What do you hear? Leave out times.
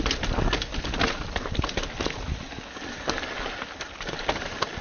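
Mountain bike riding down a rocky dirt trail: wind rumbling on the microphone under a rattle of irregular clicks and knocks from the tyres and bike over rocks.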